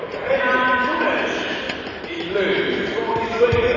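A man's voice speaking, commentary-like, throughout, with a short dull thump near the end.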